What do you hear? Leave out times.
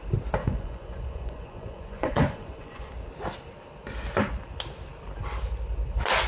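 Soft knocks and clicks of two foldable Samsung Galaxy phones being handled on a tabletop as one's hinge is tilted and both are picked up: about seven scattered taps.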